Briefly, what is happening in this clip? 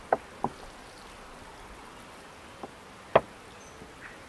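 Water sprinkling from a plastic bottle's sprinkler rose onto a bonsai pot's gritty soil, a faint steady patter.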